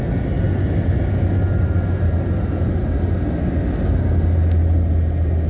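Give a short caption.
Steady low rumble of a car driving along a road, engine and tyre noise heard from inside the cabin.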